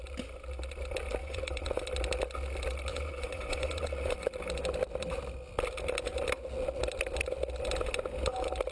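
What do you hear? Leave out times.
Mountain bike rolling fast down a dirt and gravel trail, heard from a camera mounted on the bike: a steady rumble of tyres and wind, with scattered clicks and knocks from the bike over bumps.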